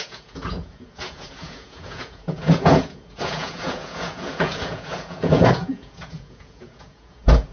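Things being handled and moved about in a small kitchen: uneven knocking and rustling, with a sharp knock near the end.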